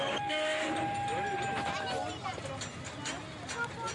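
A park toy train's horn sounding one long, steady note for about two seconds as the train moves along, with the carriage rumbling underneath and passengers chattering.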